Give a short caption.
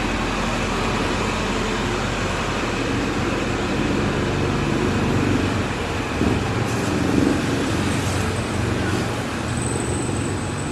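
Steady low background rumble, like road traffic, with irregular swells where paper bags are rustled and handled.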